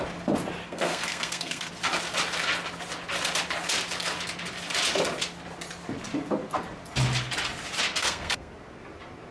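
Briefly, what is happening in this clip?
Sheets of paper rustling and crackling in quick, irregular handling as they are riffled and flipped through.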